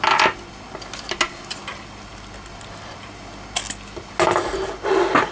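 Small clicks and clatter of a bare audio-interface circuit board being unplugged and handled on a wooden bench: a short scrape near the start, scattered light clicks, and one sharp click about four seconds in followed by handling noise.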